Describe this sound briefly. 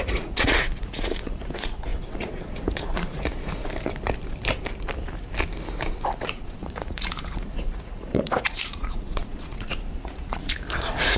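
Close-miked biting and chewing of a flaky, crumbly pastry: irregular crunches and crackles as it is bitten into and chewed.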